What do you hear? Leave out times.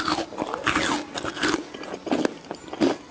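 Toddler biting and gnawing at the skin of a whole roast piglet, with irregular wet mouth and smacking noises and a few small sounds from her voice.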